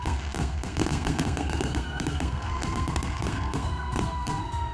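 Fireworks display: a rapid, uneven string of sharp cracks and pops from bursting shells and crackling stars, densest about a second in.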